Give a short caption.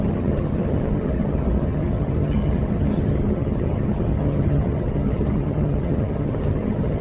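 Steady low drone of an intercity coach's engine and tyres, heard from inside the driver's cab while under way.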